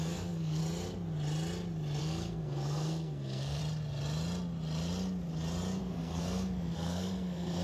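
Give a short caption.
Off-road 4x4 engine revving up and down under load on a muddy climb.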